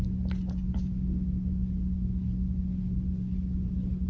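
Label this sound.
clay smoothing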